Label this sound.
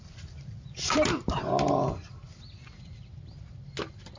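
axe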